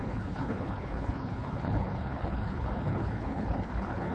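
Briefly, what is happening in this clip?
Tsukuba Express electric commuter train running, heard from just behind the driver's cab.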